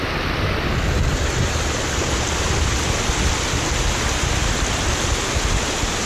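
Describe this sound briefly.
Runoff water rushing steadily down a rocky hillside channel.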